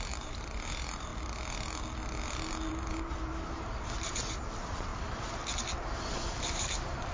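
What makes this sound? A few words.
rubbing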